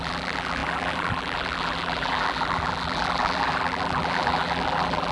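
Boeing 737-800's CFM56-7B turbofan engines at takeoff-climb thrust, a steady rushing jet noise that grows louder as the airliner climbs toward overhead. Gusts of wind buffet the microphone, mostly near the start.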